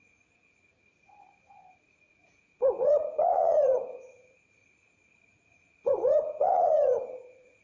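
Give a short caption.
Spotted dove cooing: three phrases of several bending coo notes.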